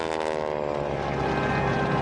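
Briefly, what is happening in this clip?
Propeller-driven aerobatic airplane's engine and propeller running hard in a fly-by, the pitch sliding down as it passes.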